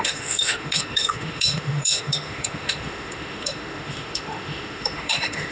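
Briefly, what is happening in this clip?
Metal fork and spoon clinking and scraping on a plate, with soft chewing and mouth sounds, in scattered sharp clicks.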